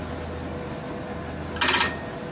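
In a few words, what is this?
bell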